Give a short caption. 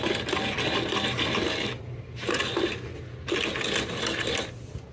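Small electric motor of a whack-a-mole cat toy whirring and clicking as it pokes feather lures in and out of the box's holes, stopping briefly several times and starting again.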